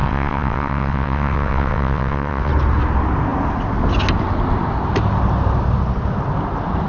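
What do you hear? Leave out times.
Wind buffeting the action camera's microphone: a steady low rumble that swells and eases.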